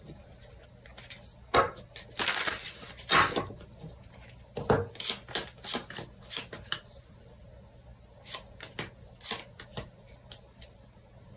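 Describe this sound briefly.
Tarot cards being shuffled and handled.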